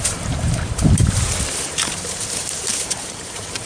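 Rustling and crackling of dry grass and roots as a rooted willow cutting is pushed by hand into soft soil, with scattered sharp crackles and a low rumble in the first second and a half.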